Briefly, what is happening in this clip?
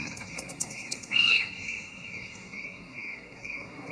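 Forest ambience.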